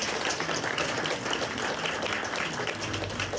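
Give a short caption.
Audience applauding.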